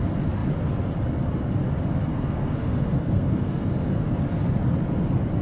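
Steady low rumble of ship engines and machinery, with some wind on the microphone.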